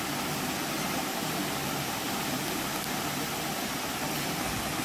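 Steady low hum and hiss of room background noise, with one faint click about two and a half seconds in.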